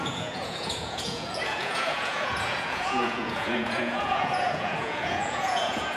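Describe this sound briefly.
Basketball being dribbled on a hardwood gym floor during live play, with a crowd talking and calling out in a large, echoing gymnasium.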